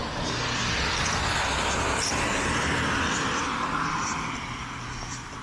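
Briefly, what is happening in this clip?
A vehicle passing by.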